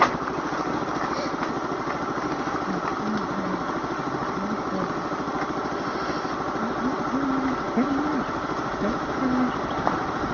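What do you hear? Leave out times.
Daelim Wity 100 small scooter's engine running steadily as it is ridden, a continuous drone with road noise.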